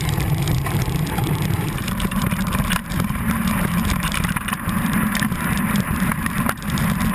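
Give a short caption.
Mountain bike rolling fast over rocky, gravelly singletrack, heard through a camera mounted on the bike: a steady low rumble of wind buffeting the microphone, mixed with the rattle and scattered knocks of the tyre and frame over stones.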